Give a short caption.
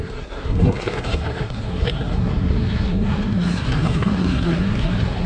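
Wind buffeting the microphone of a camera on a cyclocross bike while it is ridden hard, with frequent knocks and rattles from the bike going over rough ground.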